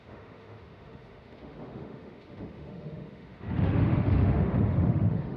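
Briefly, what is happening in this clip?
Rain falling steadily during a thunderstorm.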